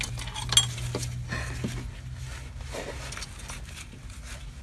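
Light metal clicks and clinks of rear drum-brake shoe and spring hardware being handled and fitted onto the backing plate, with one sharper ringing clink about a second in. A low steady hum fades out partway through.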